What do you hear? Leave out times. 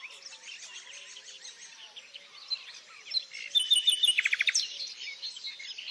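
Songbirds singing.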